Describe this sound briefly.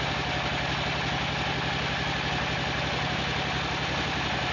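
Large band-saw mill running steadily through a giant teak log: a constant machine hum under the hiss of the blade in the wood.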